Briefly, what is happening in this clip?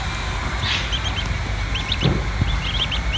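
Australian wood duck ducklings peeping, short high notes in quick clusters of several, coming on and off.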